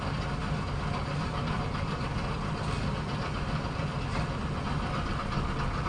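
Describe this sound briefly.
Bowling alley pinsetter machine running steadily with a low mechanical drone.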